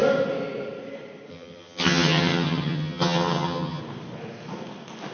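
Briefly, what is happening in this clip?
A volleyball being struck back and forth in a rally, four sharp hits each trailing a long echo off the gym walls.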